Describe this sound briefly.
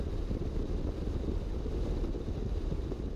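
Supercharged four-cylinder engine of a 2005 Mini Cooper S (R53), fitted with an Alta intake, Alta cat-back exhaust and a 17% reduction supercharger pulley, driving under way over heavy wind and road noise. Its pitch rises, drops and rises again, as with a gear change under acceleration.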